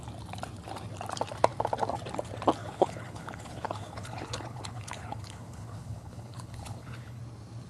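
Mother boxer licking a newborn puppy free of its birth sac: wet licking and slurping with scattered smacks, loudest about one and a half to three seconds in, over a steady low hum.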